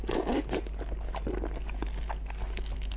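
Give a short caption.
Close-miked mouth sounds of eating braised pork knuckle by hand: repeated biting, smacking and chewing of the meat and skin, full of short clicks.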